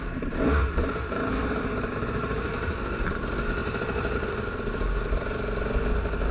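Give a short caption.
Dirt bike engine running and revving under load on a rocky trail, with rocks clattering and scraping under the tyres and frame.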